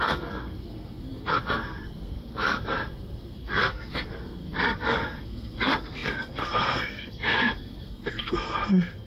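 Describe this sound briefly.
A man sobbing.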